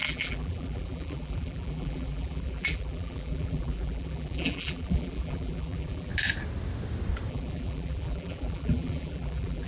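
Light, sparse clicks of metal tweezers picking up perler beads and setting them onto a clear plastic pegboard, a click or quick double click every couple of seconds over faint room hiss.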